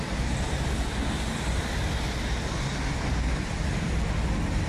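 Steady traffic noise from a jam of cars with engines running, on a wet street, with a low wind rumble on the microphone.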